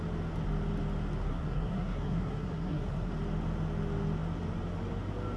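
Backhoe's diesel engine running steadily under load as the hydraulics work the hoe arm, heard from inside the operator's cab. A thin high whine comes in near the end.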